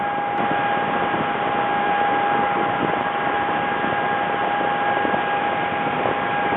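Steady hiss with a constant high-pitched whining hum running under it, unchanging throughout, the kind of background noise a webcam's audio line carries; no calls or other distinct sounds.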